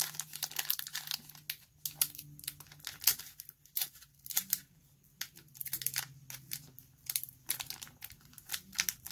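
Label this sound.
foil wrapper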